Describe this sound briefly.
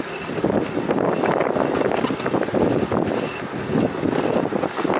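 Wind buffeting the microphone of a camera riding on a moving bicycle.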